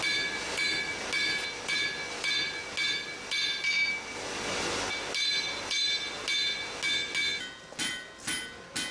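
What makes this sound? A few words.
anvil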